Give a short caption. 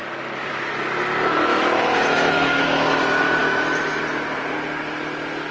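Motorbike passing on the road.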